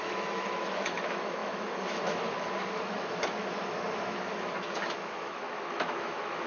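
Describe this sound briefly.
Diesel engine of a JCB backhoe loader running steadily under load as its bucket digs into dry red soil, with scattered clanks and knocks from the bucket and falling earth and stones.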